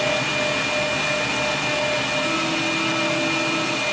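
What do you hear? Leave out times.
Metal lathe running steadily with a constant motor hum while a boring tool cuts the inside of a tube.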